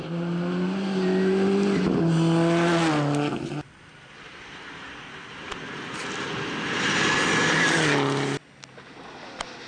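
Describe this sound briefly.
Rally cars at full throttle on a loose gravel stage, engines revving hard and climbing in pitch through the gears, with tyre and gravel noise under them.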